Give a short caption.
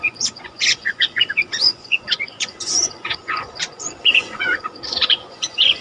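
Stripe-throated bulbuls calling at a decoy trap cage: a busy run of short, quick chirps and whistled notes, rising and falling.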